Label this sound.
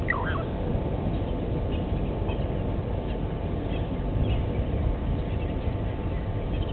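parrot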